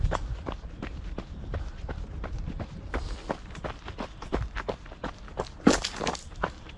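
A runner's footsteps on a dirt trail, an even jogging stride of about three footfalls a second, with one louder, sharper step about five and a half seconds in.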